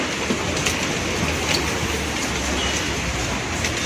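City street ambience: a steady low hum of traffic and crowd noise, with a few faint clicks such as footsteps.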